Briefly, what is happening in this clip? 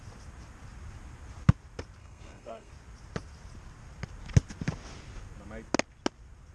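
A run of sharp thuds from a football being volleyed and caught during a goalkeeper handling drill.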